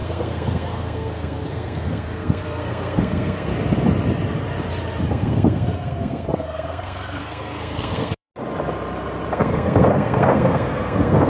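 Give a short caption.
Wind buffeting and rumbling on a phone's microphone while riding along a dirt track, in irregular gusts.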